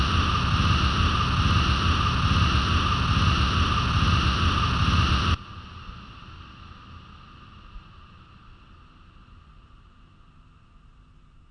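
Noise outro of an industrial metal track: a steady, hissing wall of noise that cuts off suddenly about five and a half seconds in, leaving a faint hiss that fades away.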